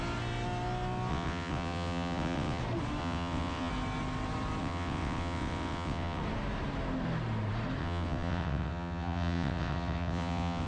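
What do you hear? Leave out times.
BMW E36 M3 race car's straight-six engine heard from inside the stripped cabin, pulling hard through the gears. Its pitch climbs in each gear and drops sharply at each upshift.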